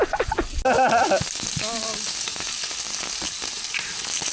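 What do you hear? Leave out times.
Strips of cured pork and eggs sizzling on a barbecue hotplate.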